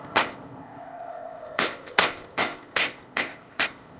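Hammer striking a small chisel to carve openwork into a forged metal spur piece held in a vise. There are two blows at the start, a pause of over a second, then six quick, even blows, each with a short metallic ring.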